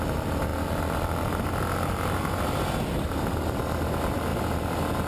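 Yamaha Lander 250 single-cylinder motorcycle engine running at a steady speed while riding, with wind rush on a helmet-mounted microphone; the sound cuts in suddenly and stays loud and even.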